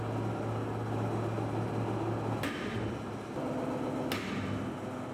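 Hydraulic tensile testing machine humming steadily as it pulls 8 mm grade 30 galvanised anchor chain, loaded to about 46 kN. Two sharp metallic cracks come from the loaded chain, about two and a half and four seconds in.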